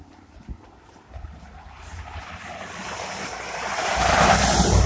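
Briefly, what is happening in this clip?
A road vehicle driving past close by.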